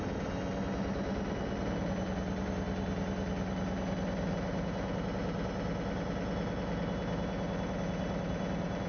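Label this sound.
washing machine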